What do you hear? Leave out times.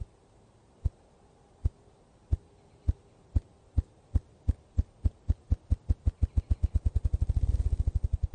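Wild animal sounds in two parts.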